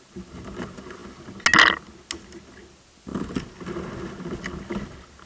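Kayak paddling: two spells of paddle strokes splashing and swishing in the water, with a loud sharp knock about one and a half seconds in.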